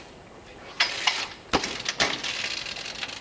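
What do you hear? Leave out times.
Trials bike hopping on top of a wall with scattered taps and clicks.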